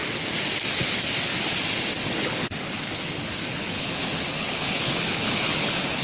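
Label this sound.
ambient hiss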